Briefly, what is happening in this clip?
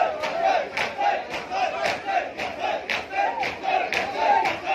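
A large crowd of men shouting together in a fast, steady chant.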